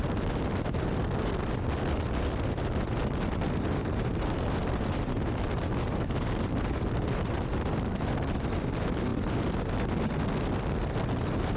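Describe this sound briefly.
Steady wind rush buffeting the microphone of a motorcycle ridden at highway speed, with the road and engine noise of the bike lost under it.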